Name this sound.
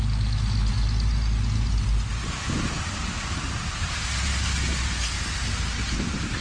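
car engine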